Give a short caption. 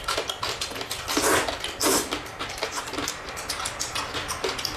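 Bowls of noodle soup being slurped and chewed, with a light clink of chopsticks on the bowls.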